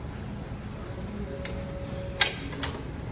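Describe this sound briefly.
Sharp metal clicks from a lying leg-curl machine being adjusted by hand.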